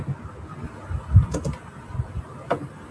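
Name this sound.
keyboard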